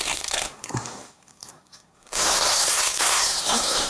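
Foil wrappers of trading-card packs crinkling as the packs are handled and torn open. The crinkling breaks off for about a second in the middle, then comes back more densely.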